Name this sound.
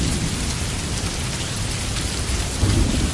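thunderstorm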